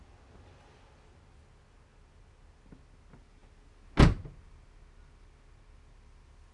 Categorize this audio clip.
Soundscapes > Other